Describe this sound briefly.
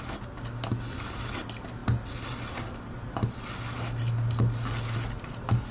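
Knife blade drawn over and over through a Gerber diamond and ceramic pocket knife sharpener.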